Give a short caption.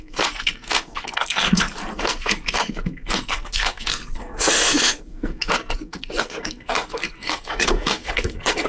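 Close-miked chewing of spicy braised seafood and noodles: a dense run of wet smacking and crunchy bites.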